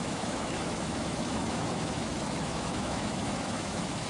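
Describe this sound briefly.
Ground-level fountain jets spraying and splashing steadily onto wet paving.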